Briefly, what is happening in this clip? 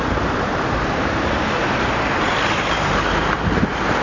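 City street traffic noise, a steady wash of passing vehicles.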